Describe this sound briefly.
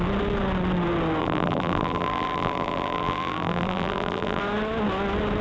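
TM KZ10C 125cc two-stroke shifter kart engine running hard on track, loud and close. Its pitch sags and climbs again several times as it brakes into and drives out of corners.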